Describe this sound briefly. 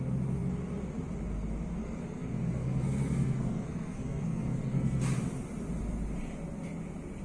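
NefAZ 5299-40-52 city bus heard from inside the passenger cabin while driving.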